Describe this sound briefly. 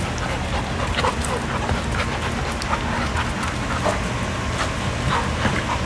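A bulldog puppy and a black Labrador playing rough together: dog panting and scuffling, with many short, sharp little sounds scattered throughout.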